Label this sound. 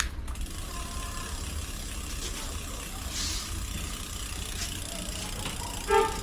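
traffic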